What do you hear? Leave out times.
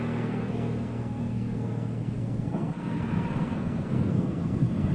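Piper Comanche 250 single-engine propeller plane with a steady engine drone.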